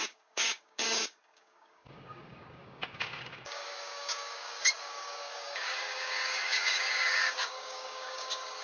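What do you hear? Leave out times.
Handheld drill run in four short bursts, drilling out rivets along a trailer's side rail. After a cut, a steady shop hum with a few sharp clicks.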